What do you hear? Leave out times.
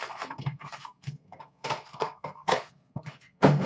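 A trading-card pack being torn open by hand, its wrapper crinkling and rustling, with the cards slid out and handled.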